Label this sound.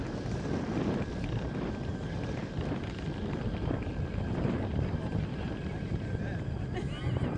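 model airplane engine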